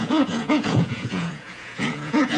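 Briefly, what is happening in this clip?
Chimpanzee laughing as it is tickled.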